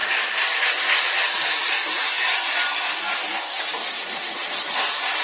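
Sandpaper rubbing steadily over body filler on a handmade sheet-steel front bumper, a continuous gritty hiss.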